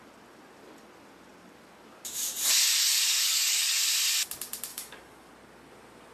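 Stainless steel pressure cooker whistling: a loud, steady steam hiss starts about two and a half seconds in, lasts nearly two seconds, and breaks off into a quick run of short sputters. The cooker has come up to pressure and is venting steam through its whistle while it boils chickpeas and potato.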